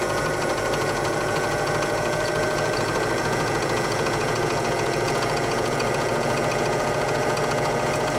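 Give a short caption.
8 mm film projector running steadily with a fast mechanical clatter.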